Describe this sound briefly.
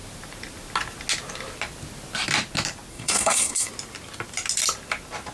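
Plastic clicks and snaps as the grey plastic shell of a DJI Robomaster S1 gimbal is pried open with a plastic opening tool, its retainer hooks giving way.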